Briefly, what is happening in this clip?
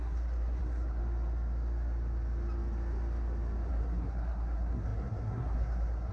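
John Deere X585 garden tractor's engine running steadily as the tractor pushes snow across pavement with its front blade.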